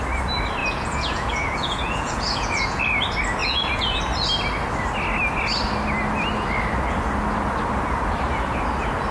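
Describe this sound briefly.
Steady hum of distant city traffic with small birds chirping and twittering on and off above it.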